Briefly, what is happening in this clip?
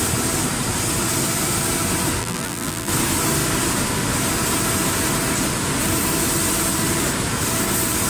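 Automatic door spray-painting machine running: a steady machine hum from its fans and motors.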